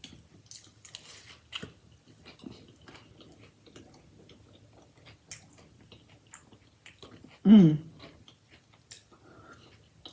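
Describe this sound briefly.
Close-miked chewing and crunching of a crunchy corn taco shell, with small crackles as pieces of the shell are broken off by hand.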